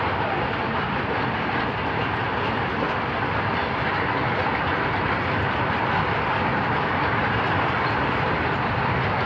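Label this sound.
train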